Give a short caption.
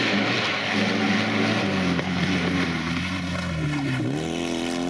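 Rally cars' engines at full throttle, including a Fiat 126p and a Renault Mégane. The pitch rises and falls repeatedly through gear changes and lifts, and the sound jumps abruptly from one car to another several times.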